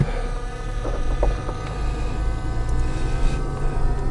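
Toyota 4Runner's engine and road noise heard from inside the cabin as the truck pulls away slowly: a steady low rumble with a faint hum and a few small clicks.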